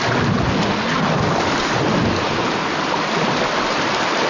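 Shallow creek water rushing and splashing steadily around a kayak over a thin, rocky stretch, with a few low rumbles in the first couple of seconds.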